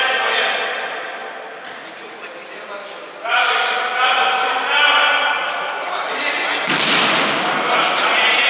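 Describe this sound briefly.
Indoor futsal being played on a wooden gym floor: players' voices echo through the large hall, with thuds of the ball being kicked and bouncing.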